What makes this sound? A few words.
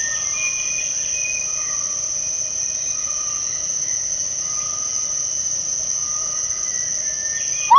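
great argus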